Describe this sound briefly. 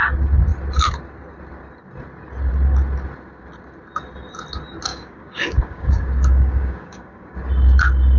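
A man chewing and biting pieces of fried chicken close to the microphone.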